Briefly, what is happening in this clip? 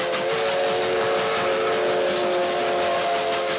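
Steam locomotive's multi-chime whistle sounding two long blasts, one short and one long: the grade-crossing signal. It sounds over the exhaust of two steam locomotives working hard up a steep grade. After the whistle stops, a steady rush of steam and running gear continues, with a regular beat as the train rolls past.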